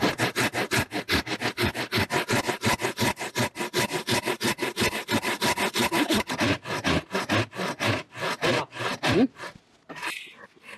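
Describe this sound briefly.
A long two-man handsaw sawing through wood, pushed and pulled between two people.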